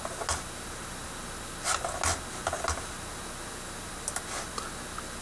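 A few scattered clicks of a computer mouse, about eight in all, the loudest about two seconds in, over a faint steady low room hum.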